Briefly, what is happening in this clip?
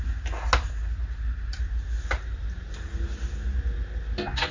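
Scattered light clicks and taps as wires and a plastic AA battery box are handled and connected, over a low steady hum.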